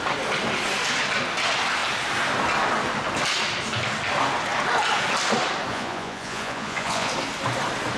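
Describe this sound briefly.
Ice hockey play.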